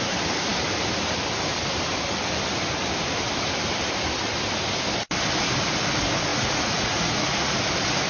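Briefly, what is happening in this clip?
Waterfall and creek cascades: a steady rush of falling water.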